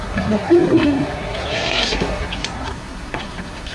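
A person eating rice cake soup makes two or three short closed-mouth "mm" hums in the first second, then chews softly. A few faint clicks of the spoon against the ceramic bowl come later.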